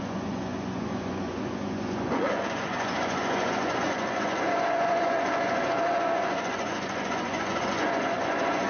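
Metal lathe spinning an automatic transmission's torque converter while the cutting tool cuts through its outer seam to open the converter. About two seconds in, the sound changes, gets a little louder, and a thin steady whine comes in.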